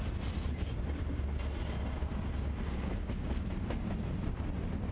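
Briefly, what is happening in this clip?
Freight cars of a long mixed freight train rolling past, a steady rumble of steel wheels on rail with clickety-clack as the wheels cross rail joints.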